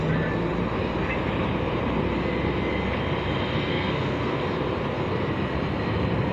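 Steady distant rumble of heavy open-cast coal-mine machinery, an even noisy drone with a faint low engine hum near the start.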